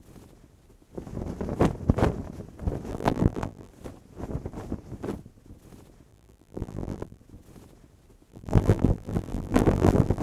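Hanging laundry sheets rustling and flapping in irregular bursts as they are pushed aside, loudest late on.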